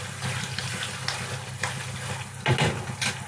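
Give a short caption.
Squid and mushrooms in Cajun sauce simmering in a pan, with faint steady bubbling and small scattered pops. A wooden spatula stirs through the sauce.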